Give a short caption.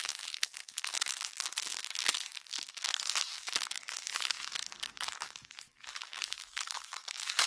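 Plastic toy packaging crinkling and crunching with a dense, irregular crackle as a packet is torn open and rummaged through.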